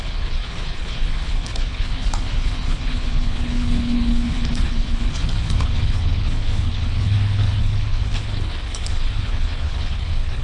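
A handful of small, scattered clicks from working a computer mouse and keyboard, over a steady low hum.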